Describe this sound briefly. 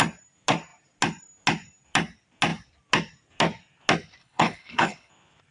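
A hammer striking wood: a few scattered knocks.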